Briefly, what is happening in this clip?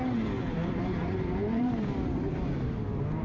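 A 2023 Ski-Doo Gen 5 snowmobile's two-stroke engine is being ridden hard through deep powder, revving up and down over and over.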